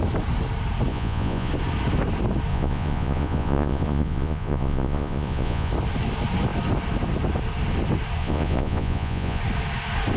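Wind buffeting a microphone: a steady, loud low rumble with a hiss above it.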